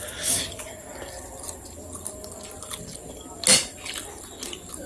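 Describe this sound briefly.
A person chewing a mouthful of spicy instant noodles.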